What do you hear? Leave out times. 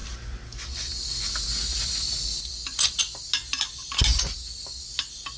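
Gas torch flame hissing steadily as it heats the steel inner sleeve of a pivot arm bushing to soften the bushing's adhesive.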